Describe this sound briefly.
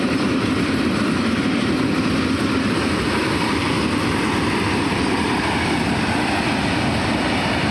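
Indian Railways freight train passing close by, hauled by twin electric locomotives: a loud steady rush of wheels rolling on the rails.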